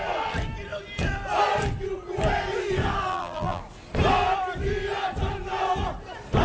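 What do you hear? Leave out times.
Male dancers in a Polynesian war dance shouting a chant together in loud unison cries, over heavy drumbeats.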